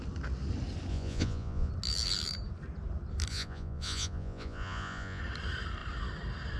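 Spinning reel being cranked to retrieve a cast lure: a steady mechanical whir from about four and a half seconds in. A few short noisy bursts come before it.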